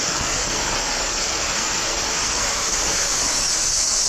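Cicadas shrilling in one steady high-pitched hiss, growing louder toward the end, over an even rushing noise.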